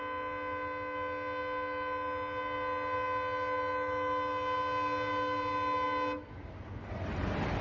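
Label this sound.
train horn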